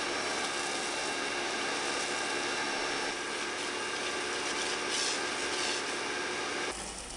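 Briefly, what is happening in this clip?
Hand tools working on a van's wheel nuts: ratcheting clicks and rattles, with a few short loud bursts.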